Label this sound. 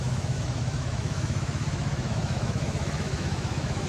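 background noise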